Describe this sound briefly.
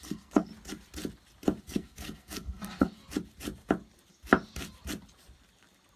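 Large kitchen knife mincing lemongrass on a round wooden chopping block.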